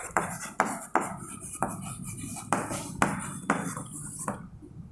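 Chalk writing on a blackboard: a run of short taps and scratches, about two a second, as letters are written, stopping about four and a half seconds in.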